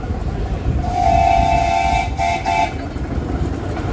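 Miniature railway locomotive sounding a toot: one long steady note of about a second, then two short ones, over a low rumble of the approaching train.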